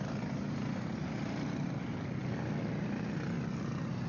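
Caged microstock racing karts' small engines running at speed as several karts pass on the track, a steady engine drone.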